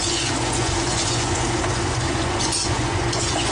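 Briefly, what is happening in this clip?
Metal spatula stirring taro pieces and onions in a kadhai, scraping across the pan a few times, over a steady low hum.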